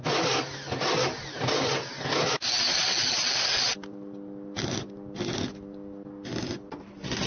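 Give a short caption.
Stick (arc) welding on steel: the arc crackles in on-and-off bursts.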